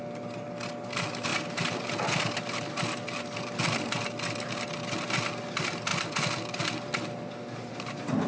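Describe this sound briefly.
Industrial post-bed sewing machine stitching leather for a boot upper. Its motor hums steadily under rapid needle strokes, which come in runs that stop and start.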